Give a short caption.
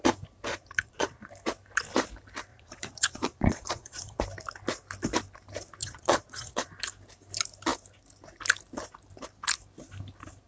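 A person chewing and smacking while eating rice and curry by hand.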